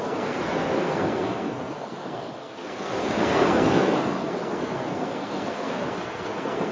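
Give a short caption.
Ocean surf.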